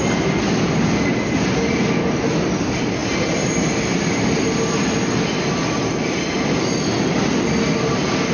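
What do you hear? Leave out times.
New York City subway trains on steel rails: a continuous heavy rumble.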